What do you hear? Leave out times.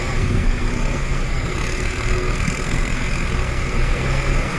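ATV engine running while being ridden along a snowy trail.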